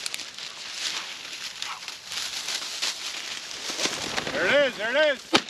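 Rustling of steps through dry standing grass, then a few short calls and a single shotgun shot near the end, which brings down a flushed game bird.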